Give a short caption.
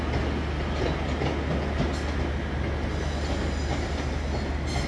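Passenger trains running through a large station: a steady low hum and rumble of the trains and their wheels on the rails.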